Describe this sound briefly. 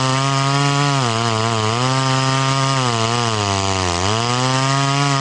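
Homelite C-5 two-stroke chainsaw cutting through a thick log, its engine pitch sagging and recovering under load.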